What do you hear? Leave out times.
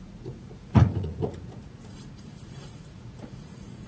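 Spray hissing in short bursts as a fuel line is blown out to clear it.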